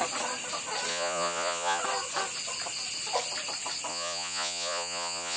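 Many caged laying hens clucking and calling in short, overlapping bursts, with a few scattered clicks, over a steady high-pitched hiss.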